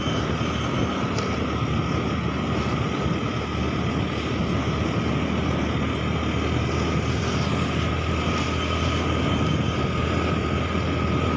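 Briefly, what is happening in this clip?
Motorbike engine running at a steady cruising speed, with wind rushing over the microphone; a couple of times the noise swells briefly, likely as other motorbikes pass close by.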